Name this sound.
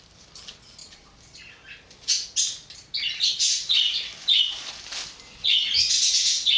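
parrot wings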